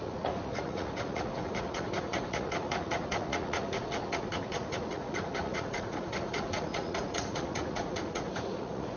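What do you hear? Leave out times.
Kitchen knife slicing shallots thinly on a wooden cutting board: a few single knocks.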